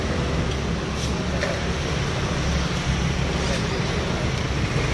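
Steady street traffic noise with motor scooters passing close by, over faint background voices, with a few light clicks.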